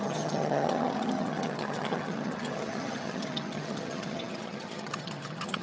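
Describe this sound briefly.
Plastic snack wrappers crinkling and rustling as they are handled and pulled open.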